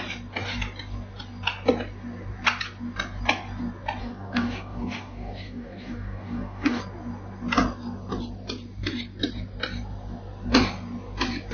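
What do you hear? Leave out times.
Steel scrapers tapping and scraping on the steel cold plate of a rolled ice cream machine, chopping and spreading a frozen mixture: many quick irregular sharp clicks over a steady low hum.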